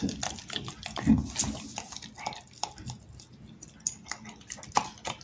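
Dogs chewing and smacking on canned meat dog food taken off a fork: a faint run of irregular wet clicks and smacks.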